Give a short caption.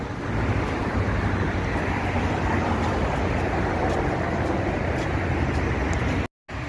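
Road traffic on a multi-lane city road: cars passing by with a steady noise.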